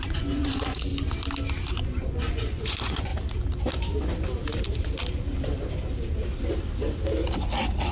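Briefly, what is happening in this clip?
Plastic candy bags crinkling and rustling as they are handled and pulled on store peg hooks, in irregular sharp crackles.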